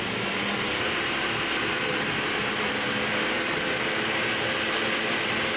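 Steady hum and hiss of a running fan or similar machine, with a few faint steady tones and no distinct knocks or clicks.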